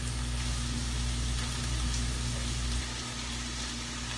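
Cauliflower-rice mixture sizzling as it fries in a pan, over a steady low hum that drops away about three seconds in.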